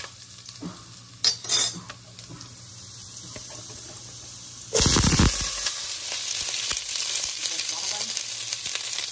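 Garlic frying in oil in a stainless steel pot, with two short knocks about one and a half seconds in. About four and a half seconds in there is a sudden loud burst of sizzling as rinsed green beans go into the hot oil, which settles into a steady sizzle.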